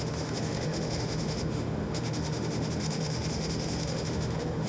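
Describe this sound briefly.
Paper blending stump rubbing over graphite on drawing paper: a faint, steady rubbing as it pulls the pencil lead out from the lines to soften the shading.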